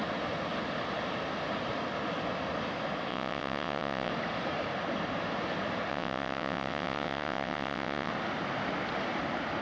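Rushing of a river in flood: fast, swollen muddy water running past with a steady, even roar of noise.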